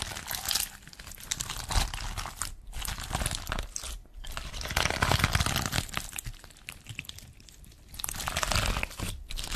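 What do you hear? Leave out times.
Clear slime packed with plastic flower-shaped beads being squeezed and kneaded by hand, giving crunchy, crackling squishes.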